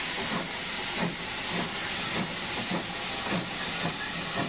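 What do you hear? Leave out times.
GWR Earl Class 4-4-0 steam locomotive No. 9017 'Earl of Berkeley' hissing steam while standing.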